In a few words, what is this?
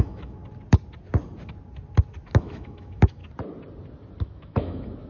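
football kick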